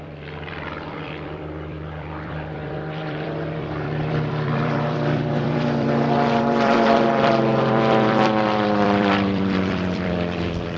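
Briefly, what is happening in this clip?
Propeller-driven aerobatic biplanes flying a display: engines droning, with pitch and loudness swinging up and down as the planes climb, dive and pass, several engine notes overlapping.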